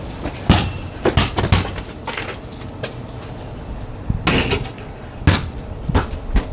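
A basketball bouncing and striking the hoop: a string of sharp thumps and knocks, the loudest about a second in and again about four and a half seconds in.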